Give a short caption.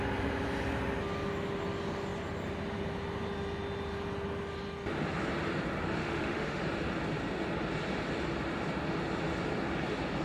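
Airbus A340-600's jet engines running steadily, a loud even rush with a steady whine.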